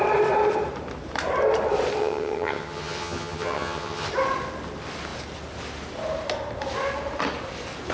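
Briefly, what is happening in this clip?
Sharp clicks and knocks of gloved hands working loose a Land Rover dashboard's wiring and plastic switch housing. An animal's pitched, whining calls come in short bursts.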